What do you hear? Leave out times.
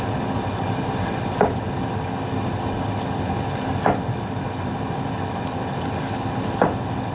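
Kitchen knife slicing a firm, fridge-chilled seitan loaf on a wooden cutting board.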